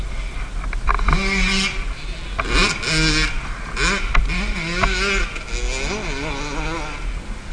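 A few sharp metallic clicks and clanks of a hand tool on a pit bike's engine, the loudest about halfway through, over faint, indistinct voices and wind rumble on the microphone.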